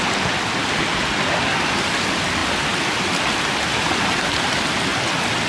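Shallow creek water rushing steadily across a flooded road, an even hiss of flowing water.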